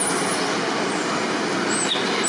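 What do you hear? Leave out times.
Forest ambience.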